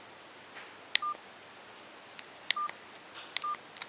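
Keypad of a CSL Euphoria One DS720 candy-bar mobile phone being pressed: three key clicks, each followed by a short high beep of the phone's key tone.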